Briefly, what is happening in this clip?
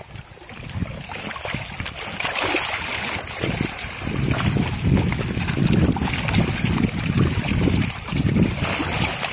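Seawater washing and trickling among shore rocks in uneven surges, with wind noise on the microphone.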